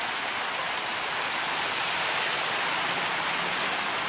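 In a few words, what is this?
water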